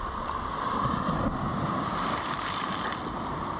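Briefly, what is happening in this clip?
Wind noise on the microphone over the wash of sea waves: a steady hiss with low gusts that swell and fade several times.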